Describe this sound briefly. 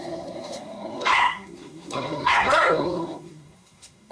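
Dogs barking.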